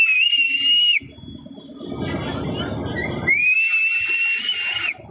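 High-pitched squeals on a spinning Ferris wheel, each held for over a second: one at the start and another about three and a half seconds in. Between them comes a rushing noise.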